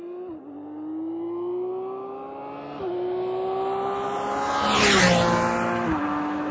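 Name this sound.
motorcycle engine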